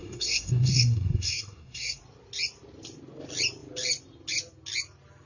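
A lovebird giving short, harsh squawks over and over, about two a second, while it is held and its overgrown beak is sanded; the bird is protesting at being held rather than in pain, in the owner's view. A low rumble of handling about half a second in.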